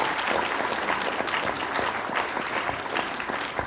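Audience applauding, the clapping gradually thinning out toward the end.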